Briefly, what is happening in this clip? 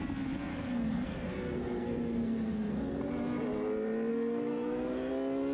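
Onboard sound of a Suzuki GSX-R600 racing motorcycle's inline-four engine at speed over heavy wind rush.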